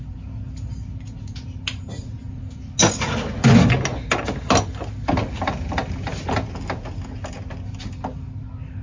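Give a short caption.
Manual Logan metal lathe being worked on a brass saxophone neck tenon: a steady low hum.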